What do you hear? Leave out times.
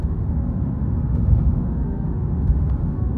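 Steady low rumble of a car's tyres and engine heard from inside the cabin while cruising along a paved road.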